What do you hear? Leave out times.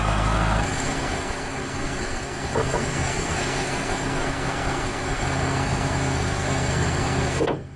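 An engine idling steadily.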